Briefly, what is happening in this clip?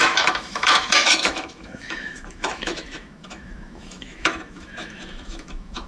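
Light metallic clicks and taps from small throttle-linkage parts as the throttle rod is hooked into the carburetor's throttle arm on a Predator 212 engine.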